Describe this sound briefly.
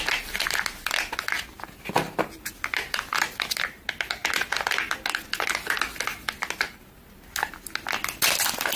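Foil wrappers of Kinder Joy eggs being torn open and crinkled by hand: irregular crisp rustling broken by sharp clicks.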